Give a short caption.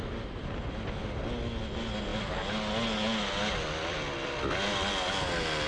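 Onboard sound of a grass-track racing kart's small engine running hard. Its pitch wobbles rapidly as the kart bounces over rough grass.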